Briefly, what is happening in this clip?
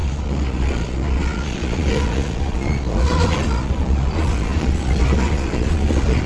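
Open-top hopper cars of a freight rock train rolling past at close range: a steady rumble of steel wheels on rail, with brief, scattered high squeals from the wheels.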